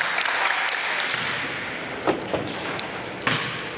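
A basketball bounced on a hardwood gym floor, three sharp thuds in the second half, with crowd chatter in the gym, loudest near the start.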